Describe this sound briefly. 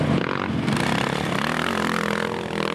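Motocross dirt bike engines revving hard and easing off, the pitch climbing and falling again and again.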